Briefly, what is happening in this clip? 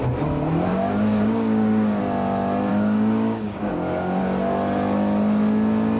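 Ford historic rally car's engine heard from inside the cockpit under hard driving.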